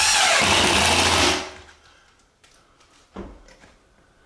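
Cordless impact driver driving a screw through a metal drywall corner bead: the motor whine rises, then it hammers rapidly for about a second before stopping about one and a half seconds in. A single knock follows a couple of seconds later.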